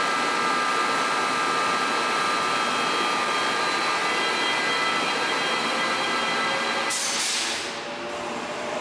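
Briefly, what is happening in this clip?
Korail electric multiple unit standing at the platform, its equipment giving a steady high-pitched whine of several tones.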